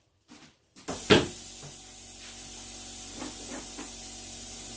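About a second in, an air hose clicks onto a pneumatic stapler and compressed air starts hissing steadily out of it: the freshly reassembled tool is leaking air under pressure.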